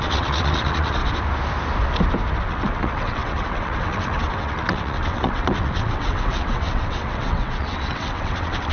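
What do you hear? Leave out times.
Steady rubbing against a car's surface during detailing.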